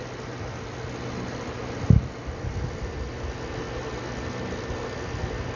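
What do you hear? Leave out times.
Computer-controlled monochromator's wavelength drive running steadily as it scans up toward 540 nanometres, a steady hum.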